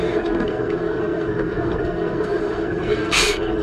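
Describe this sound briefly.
A small motor humming steadily.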